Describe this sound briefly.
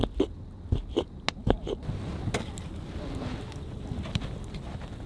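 Knife chopping garlic on a wooden cutting board: about nine sharp, irregular knocks.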